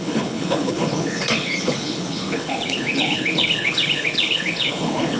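Metal tongs clicking against the steel cooking grate of a Weber kettle grill as beef ribs are set down, with one sharp click about a second in. Then a songbird sings a quick run of repeated falling chirps, about four a second, for roughly two seconds.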